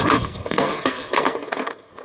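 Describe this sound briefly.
Skateboard wheels rolling on asphalt.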